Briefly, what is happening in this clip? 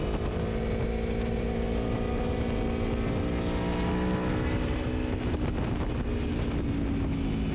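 Gabro Stage 3 tuned Aprilia Tuono V4 engine under way, its pitch climbing and dropping in repeated sweeps as the bike accelerates and backs off.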